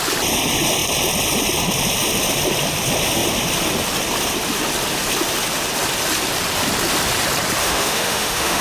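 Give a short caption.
River water rushing steadily over a low stone weir, a continuous even wash of white water.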